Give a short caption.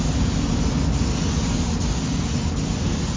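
Compressed-air paint spray gun hissing as pearl white paint is sprayed onto a bumper cover.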